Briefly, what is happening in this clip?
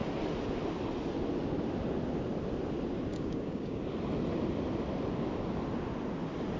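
Ocean surf breaking and washing up the shore: a steady rush of waves.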